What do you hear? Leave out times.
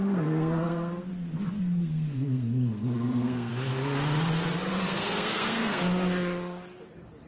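Rally cars at full speed on a gravel-strewn stage: the engine is revved hard, its pitch climbing through the gears with sharp drops at each shift or lift.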